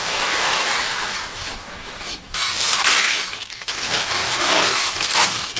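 Ice and water dumped from a bucket into a boat's fish box over the catch, the ice clattering and splashing for about three seconds, followed by a few shorter rattles of ice as the fish are iced down.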